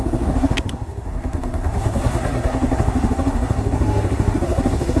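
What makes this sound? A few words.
motorcycle engine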